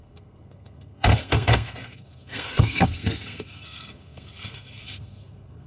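Metal springform cake tin set down on a glass fridge shelf: three sharp knocks about a second in, then a scrape with a couple of clicks as it is slid into place, fading to a faint rustle.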